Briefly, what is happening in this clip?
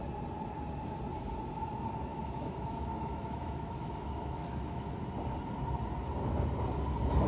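Siemens C651 metro train with GTO-VVVF inverter drive running along the line, heard from inside the car.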